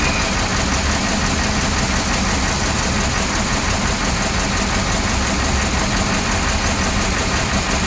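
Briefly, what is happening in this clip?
Diesel engine of a Hyundai hydraulic excavator running steadily at close range while the machine digs and loads soil.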